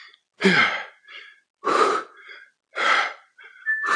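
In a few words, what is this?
breathing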